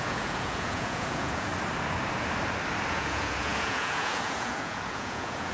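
Steady city traffic noise: a dense, even rush of passing vehicles with no single event standing out.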